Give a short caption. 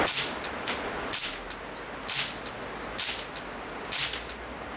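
Evanix Giant PCP air rifle firing in semi-automatic.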